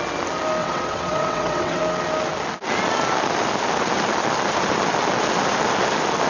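Steady hiss of rain falling, with a brief dropout about two and a half seconds in.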